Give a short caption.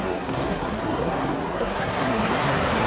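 Ocean surf breaking on a rocky shore.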